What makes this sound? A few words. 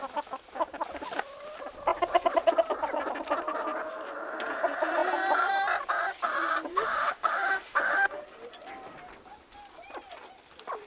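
chicken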